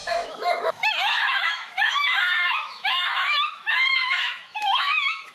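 A dog barking repeatedly, about one high-pitched, drawn-out bark a second.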